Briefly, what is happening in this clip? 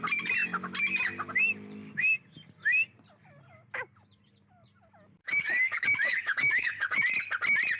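Grey francolin calling: two long runs of rapid, loud, sharp repeated notes.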